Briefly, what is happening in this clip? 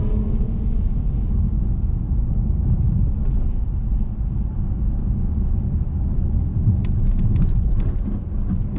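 Steady low rumble of a car on the road, engine and tyre noise.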